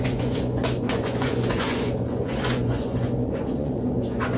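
Clear transfer tape being smoothed and peeled off a vinyl decal on a canvas: scattered light crackles and rustles over a steady low hum.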